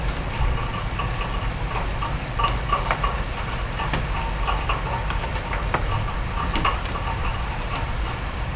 Berlin Bürknerstr., backyard window - spring rain
spring rain, drops in drain and on garbage cans, light wind, 13°C
sony pcm d50, audio technica at8022
Berlin, Germany, 21 March